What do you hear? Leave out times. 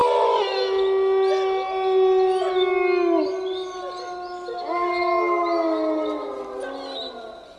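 Wolves howling in chorus.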